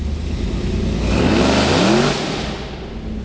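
Supercharged, cammed V8 running through open exhaust diverters, straight off the headers with no muffler restriction, heard from inside the car. The engine revs up, climbing in pitch for about a second midway, then drops back as the throttle eases off.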